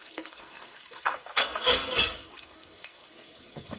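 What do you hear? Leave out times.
Kitchen faucet running in a steady stream over dishes being rinsed by hand, the water falling into a metal pot in the sink.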